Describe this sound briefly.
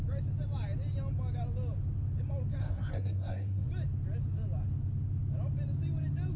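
Box Chevy's engine heard from inside the cabin while driving.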